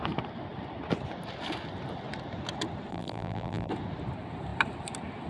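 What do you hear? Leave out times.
Wind buffeting the microphone over a steady rush of sea.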